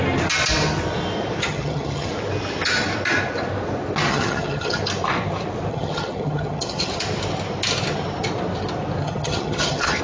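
Intermittent metallic clinks, clicks and knocks as steel table-saw leg-stand pieces and their bolts are handled and fitted together by hand, over a steady low background hum.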